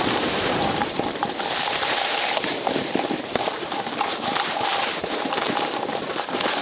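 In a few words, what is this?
snow scraping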